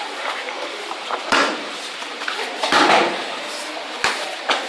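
Thuds and slaps of aikido partners landing on interlocking foam mats as they are thrown in free-technique practice: three sharp impacts about a second and a half apart, with a fainter knock near the end.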